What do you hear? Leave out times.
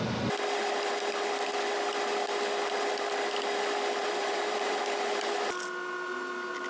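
Kitchen cooking sounds cut together: a steady appliance hum with a constant whine, small handling clicks and one sharp click, and a sizzling hiss later on as pork neck and king oyster mushroom pieces fry in a pan.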